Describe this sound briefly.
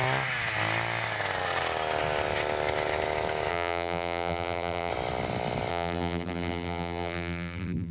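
Engine of a gas-powered ice auger running under load while drilling through lake ice.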